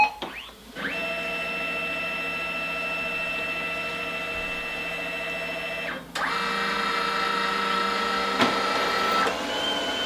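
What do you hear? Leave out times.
Brother MFC-7840W multifunction printer making a copy. A few clicks and a short beep come first.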